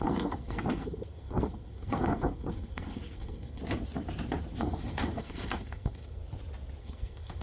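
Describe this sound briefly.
Paper rustling and crinkling as a large folded paper poster is handled and put aside.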